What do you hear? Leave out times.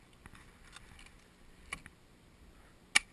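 Airsoft gear being handled and a player shifting through dry grass: scattered clicks, knocks and rustling.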